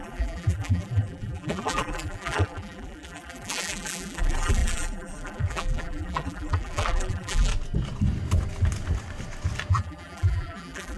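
Hands handling Panini Optic Football hobby boxes and wrapped card packs: cardboard and wrapper crinkling with scattered taps and knocks, and a longer rustle about three and a half seconds in.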